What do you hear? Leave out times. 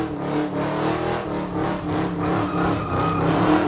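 Fox-body Mustang's engine revving up and down over and over during burnouts and donuts, with tyre noise underneath. The sound comes from several short clips joined together.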